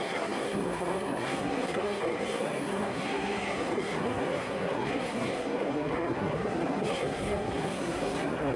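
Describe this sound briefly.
R32 New York subway car running through the tunnel, heard from the front window. There is a loud, steady rumble of wheels on rail.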